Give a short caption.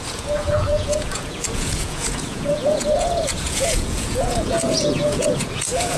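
Eurasian hoopoe calling again and again in short groups of three low notes.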